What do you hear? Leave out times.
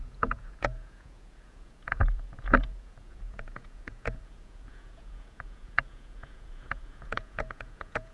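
Mountain bike ridden on tarmac, giving off sharp, irregular clicks and ticks as it is pedalled. The rider puts the clicking down to a pedal that has no play but probably needs tightening.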